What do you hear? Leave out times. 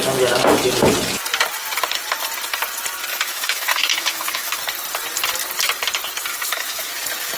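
Water running and splashing inside the plastic tub of an Aqua QW-880XT top-loading washing machine while the tub is scrubbed by hand with a brush. The hiss is steady.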